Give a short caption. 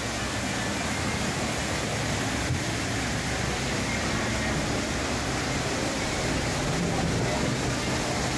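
Steady rushing outdoor background noise that grows gradually louder.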